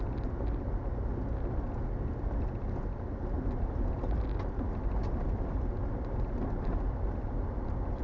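Car driving along an unsealed dirt road: a steady, loud low rumble of tyre and road noise, with a few faint scattered ticks.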